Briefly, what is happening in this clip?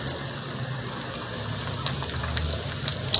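Breaded shrimp deep-frying in hot oil in a pan.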